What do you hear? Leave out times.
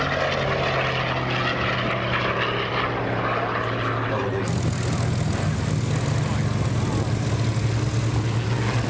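Piston engines of WWII propeller fighters. First a single fighter's engine in flight. After a cut comes a Spitfire's engine running steadily on the ground.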